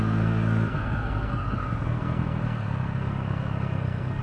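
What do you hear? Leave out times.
Triumph Street Triple 765 RS's three-cylinder engine, heard from the rider's seat.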